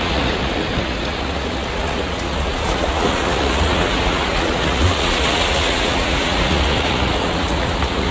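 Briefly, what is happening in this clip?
Sea surf washing onto the shore.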